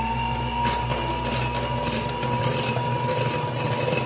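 Electric hand mixer running at a steady speed, its beaters whirring in a glass bowl of cake batter, with a scratchy rattle that comes and goes over its steady whine.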